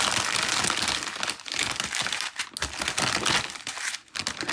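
Clear plastic sheeting crinkling and rustling as it is handled and folded, with a brief lull near the end.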